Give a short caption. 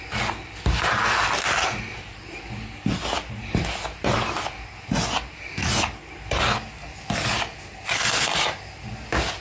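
Metal spoon stirring and scraping a dry mix of flour, sugar and ghee in a plastic bowl: irregular soft scrapes and light taps, with a few longer scraping strokes.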